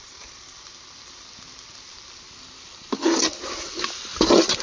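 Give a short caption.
Rabbit meat frying in a pan with onion and tomato.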